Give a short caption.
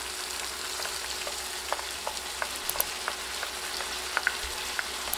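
Hot oil in a frying pan sizzling steadily with scattered crackles and pops as raw spiced masoor dal with potato and tomato is tipped in on top of frying onions.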